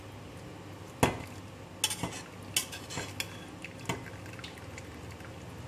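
A metal spoon scraping and clinking against a stainless steel saucepan of cooked minced pork, with several sharp clinks between about one and four seconds in, the first the loudest. Over them, the cooking liquid trickles steadily from the tilted pan into a bowl.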